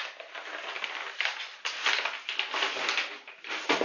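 Paper envelope being opened, with repeated rustling and crinkling as a glossy printed catalogue is slid out of it.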